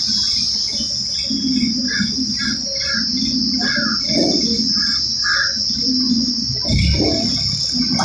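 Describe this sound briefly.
Insects chirring in a steady high-pitched drone.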